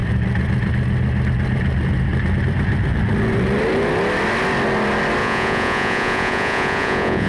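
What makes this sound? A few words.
race car engine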